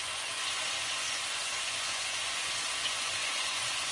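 Mutton pieces sizzling steadily in oil in an aluminium pot as they are browned (bhuna) for korma, the meat's own juices cooking off. Near the end a wooden spoon gives a short knock as stirring begins.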